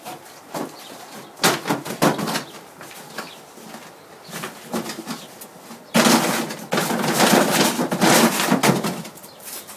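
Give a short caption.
Collapsible nylon pop-up bin being nosed and pawed by a horse: scattered taps and knocks.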